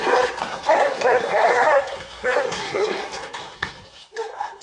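A dog barking in a quick run of loud barks that grow weaker toward the end and stop just before the end.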